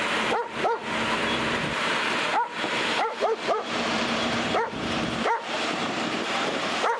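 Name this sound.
dog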